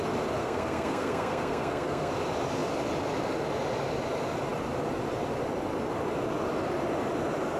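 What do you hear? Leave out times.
Boeing 737-800's CFM56-7B turbofan engines running at taxi power as the airliner rolls slowly along the taxiway: a steady, even jet rush.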